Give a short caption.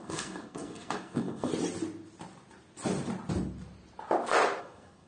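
Paperback books being handled, slid and set down on a concrete floor: irregular thumps, scrapes and rustles.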